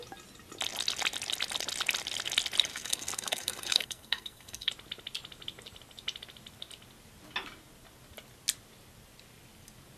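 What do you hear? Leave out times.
A spoon stirring thick stew in a glazed clay pot.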